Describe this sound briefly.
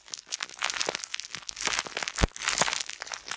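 Popping candy sprinkled onto soap foam right at the microphone, crackling with a dense run of sharp pops and clicks, a few louder snaps among them.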